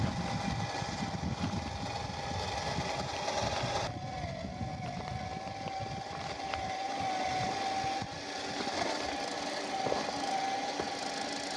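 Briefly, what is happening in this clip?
Radio-controlled TRX4 rock crawler driving, its 550-size 21-turn brushed motor and geared drivetrain giving a steady whine that changes pitch a few times as the throttle varies. Scattered knocks and clicks come from the chassis and tyres working over the ground.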